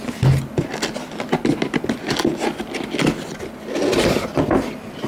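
Cardboard retail box with a clear plastic window being handled and opened by hand: irregular taps, clicks and scraping rustles of cardboard and plastic.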